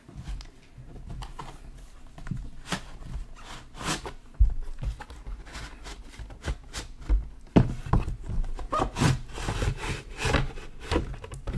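Cardboard and plastic packaging of a large trading-card box being unwrapped and handled: rubbing and scraping with scattered knocks and thumps, busier in the second half.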